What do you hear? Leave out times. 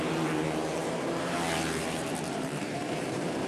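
Several 150cc four-stroke racing underbone motorcycles running hard at high revs, their engine notes overlapping.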